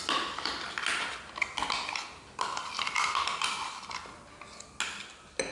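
A steel spoon scraping ground coconut chutney out of a stainless-steel mixer-grinder jar into a glass bowl. It makes a run of irregular sharp clinks and short scrapes of metal on metal and glass.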